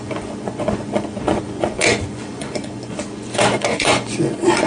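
A few sharp clicks and knocks as a GE stove's surface burner control switch, its wires still attached, is handled and worked loose from its mount: one about two seconds in, two more close together near the end.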